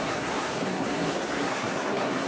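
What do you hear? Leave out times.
Flash floodwater rushing past in a fast, churning torrent: a steady, even rush of water that never lets up.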